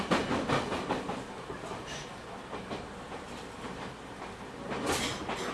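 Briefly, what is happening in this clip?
Interior running sound of a JR East 209 series 3000 commuter train, recorded in a motor car, with its wheels clattering over rail joints.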